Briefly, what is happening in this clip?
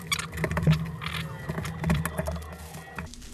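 Thin tissue pattern paper rustling and crinkling as it is handled, smoothed and pressed flat on a table, with small clicks and scratches of tape being pulled from a desk dispenser and pressed down.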